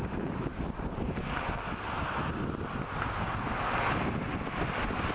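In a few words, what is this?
road traffic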